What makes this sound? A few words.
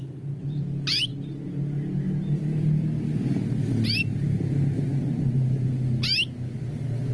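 canary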